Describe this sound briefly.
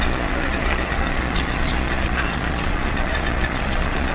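Boat engine running steadily at an even pitch and level, with a few faint clicks.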